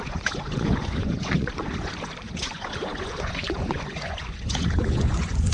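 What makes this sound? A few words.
kayak paddle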